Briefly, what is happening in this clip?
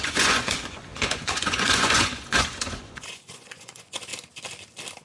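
Handheld sesame grinder being twisted to crush sesame seeds into a plastic zipper bag: a dense run of small crackling clicks, mixed with the bag crinkling.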